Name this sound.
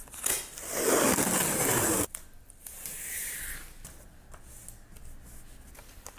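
tape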